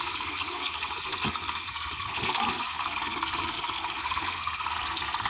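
Hindustan HWD50 tractor's diesel engine idling with a steady clatter.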